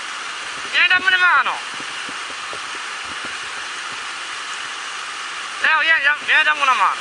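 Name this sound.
river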